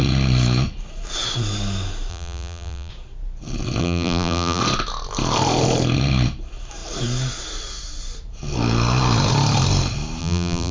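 A man snoring in his sleep, a long rattling snore about every four to five seconds, each followed by a shorter, softer breath.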